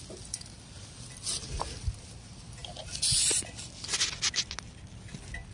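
Short burst of air hissing at a riding mower's tire valve stem about three seconds in, among scattered light clicks and rubbing from hands working the valve and air chuck.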